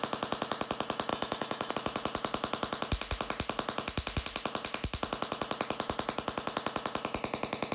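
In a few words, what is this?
Tesla coil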